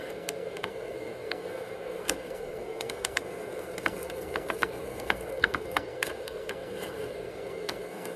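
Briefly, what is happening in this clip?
Hot air gun blowing steadily, with irregular light clicks and crackles as the brittle plastic keyboard membrane is pried and peeled off the case.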